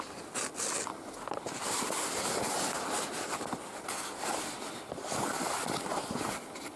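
Hand-stitching a leather pouch: irregular rustling and scraping as the leather is handled and thread is drawn through the stitching holes, with a few sharp little clicks.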